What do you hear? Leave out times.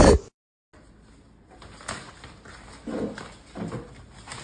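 Short gasping, whimpering sobs from a crying woman, several in a row.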